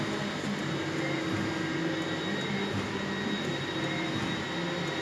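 Epson SureColor T7200 large-format inkjet printer running as it prints, its carriage motor humming steadily in passes that pause and resume every second or two over a faint high whine.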